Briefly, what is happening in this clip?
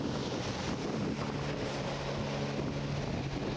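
Wind buffeting the microphone over breaking surf, with a jet ski's engine running.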